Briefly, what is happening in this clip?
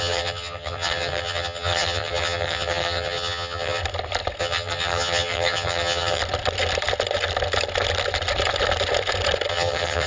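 Loud, steady noise of a mountain bike ridden over a rough trail as picked up by a bike-mounted action camera: wind on the microphone and the rattle of the bike and camera housing over the bumps, with constant small clicks and knocks.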